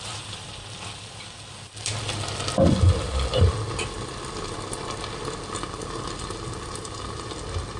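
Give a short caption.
Noodles sizzling as they fry in a pan, a steady hiss.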